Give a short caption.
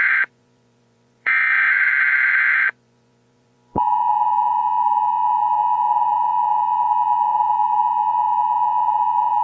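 Emergency Alert System signal.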